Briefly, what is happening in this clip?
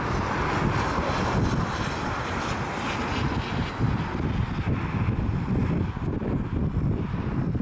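Airbus A400M Atlas's four TP400 turboprop engines at take-off power as it lifts off and climbs out.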